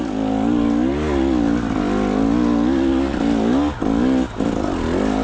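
Two-stroke dirt bike engine revving up and down as the throttle is worked, its pitch rising and falling, with the throttle chopped briefly twice about three and a half seconds in.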